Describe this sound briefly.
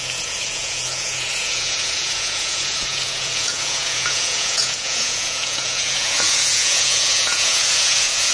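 Mutton, onions and ground spices sizzling in hot oil in an open pressure cooker while a metal spoon stirs them, with a few sharp clicks of the spoon against the pot.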